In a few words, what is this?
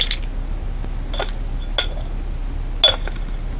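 metal jingle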